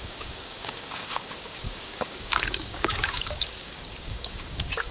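A plastic bucket dipped into a shallow stream, water sloshing and trickling around it, with a few light knocks in the first couple of seconds before the water sounds pick up.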